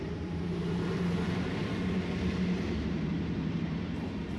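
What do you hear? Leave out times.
CRRC CKD8G diesel-electric locomotive running as it passes.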